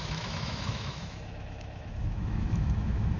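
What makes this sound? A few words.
van engine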